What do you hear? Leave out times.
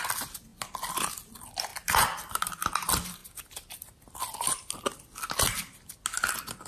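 Gold glossy glitter slime being squeezed and emptied out of small plastic cups and toy containers, with sticky squishing, crackling and the clicks of the plastic.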